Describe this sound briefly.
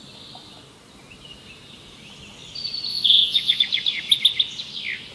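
A songbird singing.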